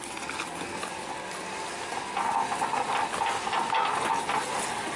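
GuardPro E-Series watertight case towed behind a moving vehicle, scraping and clattering continuously over dirt and asphalt in a rough noisy rush full of small knocks.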